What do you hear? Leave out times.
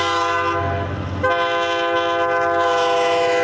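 Passenger train horn sounding two long blasts.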